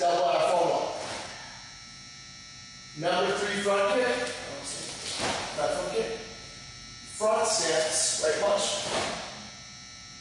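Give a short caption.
Speech only: a man's voice speaking in short phrases with pauses between them.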